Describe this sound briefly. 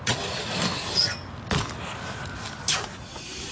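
BMX bike riding on concrete: tyres rolling, with sharp knocks and metallic clinks as the bike lands and strikes ledges.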